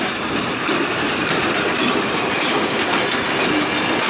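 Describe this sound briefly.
A Škoda-built electric locomotive and its passenger coaches rolling slowly past, the wheels clicking over rail joints and points.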